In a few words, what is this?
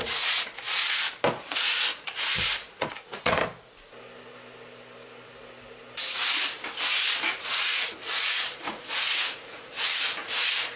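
spray bottle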